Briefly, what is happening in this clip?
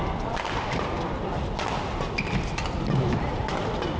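Badminton rally.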